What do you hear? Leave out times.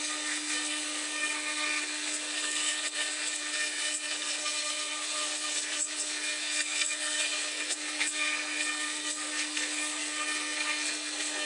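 Spindle of an LH-8101 CNC router (machining center) running with a steady whine while a fine carving bit mills a relief into wood, with an even hiss of cutting.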